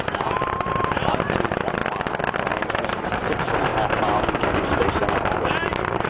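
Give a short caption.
Space Shuttle launch roar from a distance: a loud, continuous rumble thick with rapid crackling from the solid rocket boosters as the shuttle climbs. Faint voices sound underneath.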